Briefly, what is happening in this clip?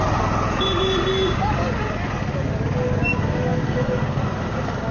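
Busy market street: motorcycle and auto-rickshaw engines and a murmur of crowd voices.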